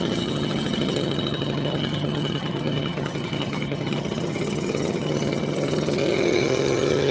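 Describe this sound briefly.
Jawa moped's small two-stroke engine running under way through its dented exhaust, steady for most of the time.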